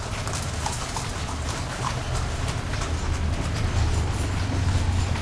Horse Carriage Through Edfu Egypt
Horse carriage ride through streets of Edfu Egypt
carriage, coach, ambient, ride, temple, soundscape, Nile, city, streets, field-recording, crowd, ambience, traffic, equine, atmosphere, horses, clip, ambiance, hooves, Egypt, Arabic, general-noise, clop, urban, horse, buggy, street, Edfu, people, noise